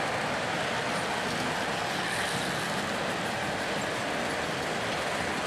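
O-gauge three-rail model trains running on the layout's track: a steady, even noise of wheels and motors with a faint steady hum.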